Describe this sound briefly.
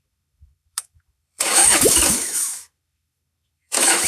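Harley-Davidson Sportster V-twin being turned over by its electric starter, with the exhaust pipes off: two short bursts of cranking.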